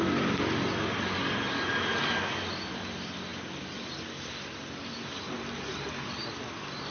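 Steady high-pitched insect chirring, with a low engine-like hum that fades out within the first second.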